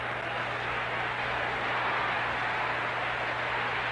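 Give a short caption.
Boxing arena crowd noise.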